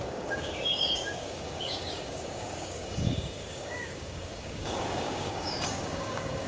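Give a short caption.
Small birds chirping in short repeated calls, in scattered clusters, over a steady low hiss of outdoor background noise.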